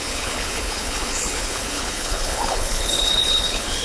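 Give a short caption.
Rainforest ambience: a steady high insect drone.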